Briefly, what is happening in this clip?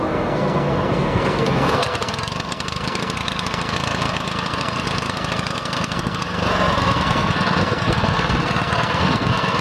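Honda HRA215 self-propelled lawn mower's single-cylinder four-stroke engine running steadily just after starting.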